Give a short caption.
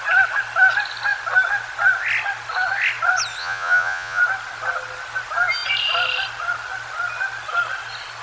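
Wild birds calling.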